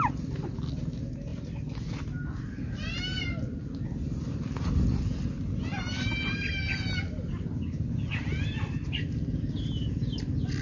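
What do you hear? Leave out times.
Newborn puppies whimpering.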